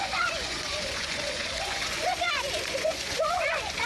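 Splash-pad ground jet spraying water steadily onto wet concrete. Children's high voices call out over it about two seconds in and again near the end.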